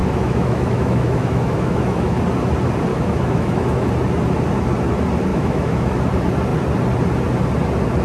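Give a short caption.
Steady in-flight drone of an Embraer ERJ145 at cruise, heard from inside the aircraft: the rear-mounted Rolls-Royce turbofans and the rush of air over the fuselage, with a low hum under an even roar.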